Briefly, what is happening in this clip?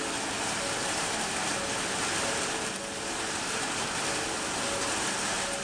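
Steady rain falling, an even hiss of rain on the ground and surfaces.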